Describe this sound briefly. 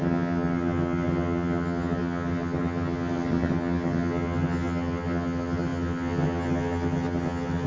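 Motorcycle engine running steadily while riding at road speed, mixed with wind and road noise.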